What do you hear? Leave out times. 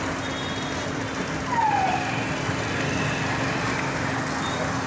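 Street noise: voices of a crowd talking over road traffic.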